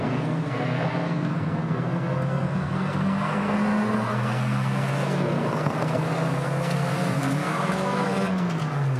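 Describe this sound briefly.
Several banger racing cars' engines running hard as they race round an oval track.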